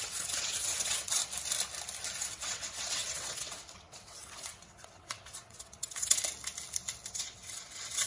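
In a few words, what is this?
biscuits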